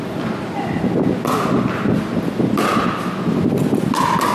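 Pickleball paddles hitting the plastic ball in a rally: four sharp pops, each with a short hollow ring, the first three a little over a second apart and the last two in quick succession.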